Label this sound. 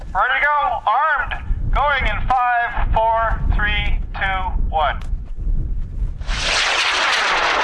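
rocket motor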